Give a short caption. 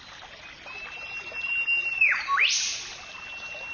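Steady rushing of running water.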